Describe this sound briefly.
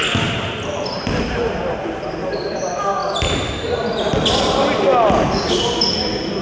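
Indistinct voices talking in a large, echoing room, with frequent knocks and clatter scattered throughout.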